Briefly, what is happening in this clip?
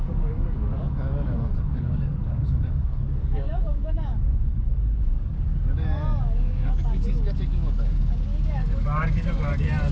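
Steady low rumble of a moving car heard from inside the cabin, with voices talking over it.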